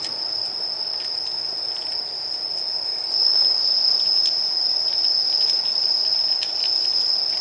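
Night insects chirring as one steady high-pitched tone, with faint crunching clicks of a cat eating dry kibble from a dish.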